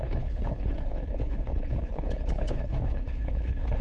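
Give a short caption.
Steady wind rush and rumble on a handlebar-mounted action camera's microphone, with the rattle and tyre noise of a dog scooter rolling fast over a grassy dirt trail.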